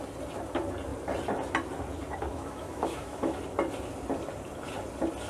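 A spoon stirring and scraping a thick onion and spice paste in a metal karahi, knocking against the pan every half second or so. Under it is a soft steady sizzle of the masala frying in oil.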